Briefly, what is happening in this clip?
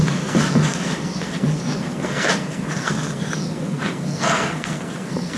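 Putting on a Salomon Speedcross 5 trail running shoe: faint rustling and a few soft knocks as the shoe and its tongue are handled.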